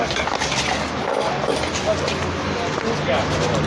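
Indistinct voices and chatter of a small group, with a low steady hum coming in during the second half.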